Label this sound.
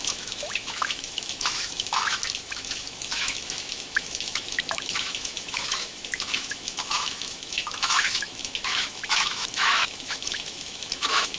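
dripping water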